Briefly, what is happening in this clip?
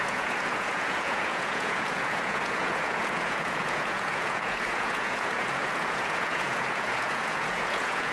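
Large concert audience applauding steadily as the orchestra takes its bows.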